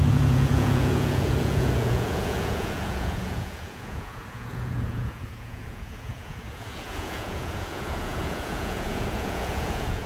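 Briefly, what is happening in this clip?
Small ocean waves breaking and washing up a sandy beach, with wind on the microphone.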